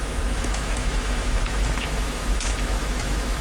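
A few sparse computer mouse clicks, the clearest about two and a half seconds in, over a steady low hum.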